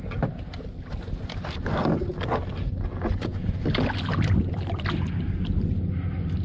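Water splashing and knocking around a kayak hull, with a steady low rumble of wind on the microphone. Several short sharp knocks and splashes come through, the loudest about one and a half seconds in and a cluster about three and a half seconds in.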